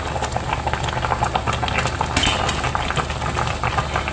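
Noodle soup broth bubbling steadily in a pan on the stove, a fine crackle of small bursting bubbles, with one sharper click about halfway through.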